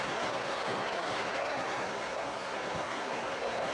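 Pool water splashing and sloshing as a polar bear thrashes and swims about with a plastic barrel.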